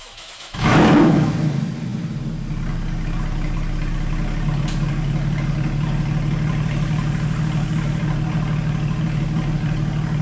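Straight-piped Porsche 981 Cayman S flat-six, its resonators removed, cold-starting: a short crank, then it catches about half a second in with a loud flare of revs. It then settles into a steady, loud idle.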